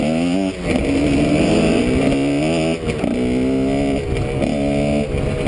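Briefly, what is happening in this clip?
Husqvarna WRE 125 two-stroke enduro engine, with a Giannelli exhaust, heard from the rider's helmet camera, revving up and dropping back again and again as the rider works the throttle and gears.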